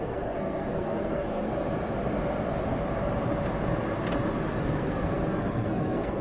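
Electric locomotive hauling a train of couchette coaches slowly past over the station tracks: a steady rumble of wheels on rails with a faint steady hum, and a few faint high squeaks in the second half.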